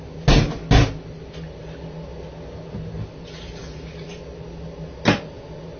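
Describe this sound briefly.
Sharp knocks of kitchen things being handled, such as a cupboard door or a pot set down.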